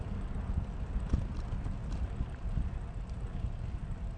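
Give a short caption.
Wind rushing over the microphone on a moving bicycle, with scattered clicks and rattles from the bike.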